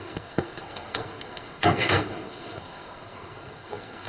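Small handling sounds of a wood-mounted rubber stamp and a plastic stamp-ink pad: a few faint taps, then two sharper clicks about two seconds in, a fraction of a second apart.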